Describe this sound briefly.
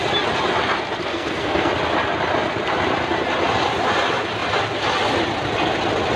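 Tractor-driven chaff cutter running under load as dry maize stalks are fed in by hand, its blades chopping them and blowing the chaff up the delivery pipe, with the tractor engine running beneath. The sound is loud and steady throughout.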